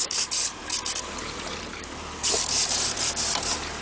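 Fishing boat's engine running at low speed with a steady low hum, overlaid by bursts of rasping, rushing noise, the longest lasting about a second from two and a half seconds in.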